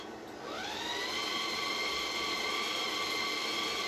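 Wire-feed motor of a Redbo MIG-120 multiprocess welder, stopping briefly, then spinning up again about half a second in with a rising whine and settling into a steady whine. Its drive rollers are pulling flux-core wire through the liner to the torch in a wire-feed test.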